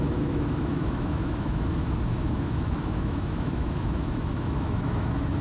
A quiet June afternoon rest stop on the walking track on Urumau reserve. The sounds of the port town rise up, dogs barking, a whooping child, a screech of a tyre.